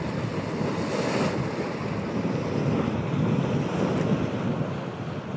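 Boiling hot spring churning and steaming: a steady rushing, bubbling noise that swells slightly a second or so in.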